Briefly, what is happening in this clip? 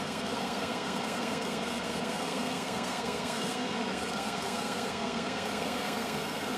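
Airbrush spraying primer with a steady hiss over the hum of its air compressor; the highest part of the hiss drops away briefly a few times.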